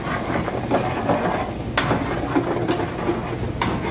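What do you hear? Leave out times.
Kitchen clatter.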